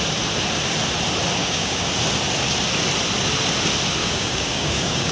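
Steady, even rush of city traffic and street noise, with no distinct events standing out.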